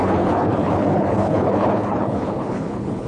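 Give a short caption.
Off-road four-wheel-drive vehicle driving on a dusty dirt track.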